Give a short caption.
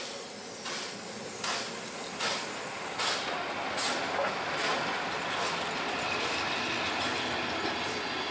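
Hr1 steam locomotive approaching and passing.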